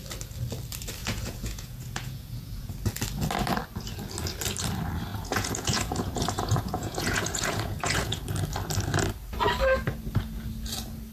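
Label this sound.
scrub brush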